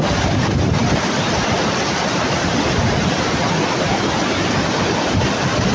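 River water rushing steadily over a weir crest into white water below, an even, continuous rush.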